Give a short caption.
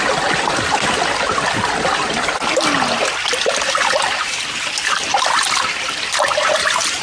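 Shallow creek flowing over rocks, with repeated splashes of hands scooping water from it.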